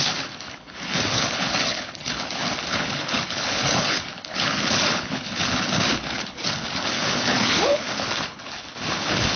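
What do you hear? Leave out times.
Wrapping paper and clear plastic packaging crinkling and rustling as presents are unwrapped, with a few sharp, louder crackles along the way.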